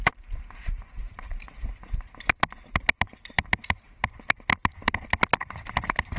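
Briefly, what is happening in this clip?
Paintball markers firing rapidly: a few scattered pops early.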